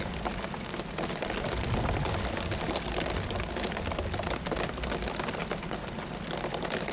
Snow Flakes Falling, Malvern, Worcestershire, UK - Snow Flakes Falling
Hard to believe but this is a brief snow shower falling onto a metal plate 400mmx400mm with a contact microphone glued to its surface. The location is Vernon's Meadow. Recorded on a MixPre 6 II.